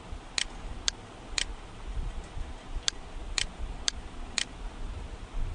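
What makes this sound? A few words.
clicks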